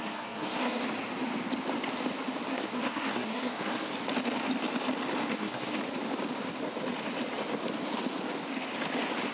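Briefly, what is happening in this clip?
Dog sled runners sliding over packed snow behind a running husky team, a steady rushing, scraping noise with a few faint clicks.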